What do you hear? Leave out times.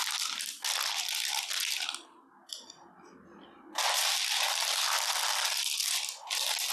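Flower wrapping crinkling and rustling in two long stretches as a bunch of tulips is unwrapped.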